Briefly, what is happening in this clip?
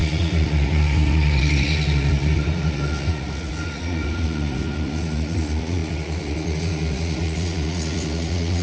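An engine running steadily with a low, even pulse.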